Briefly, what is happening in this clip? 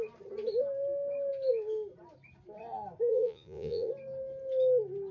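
Puter (ringneck dove) cooing.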